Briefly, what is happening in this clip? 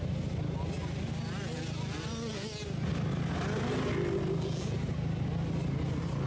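Small two-stroke motocross bike engines running and revving on the track, their pitch rising and falling as the bikes accelerate and back off, over a steady low drone.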